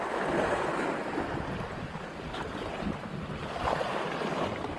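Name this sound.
waves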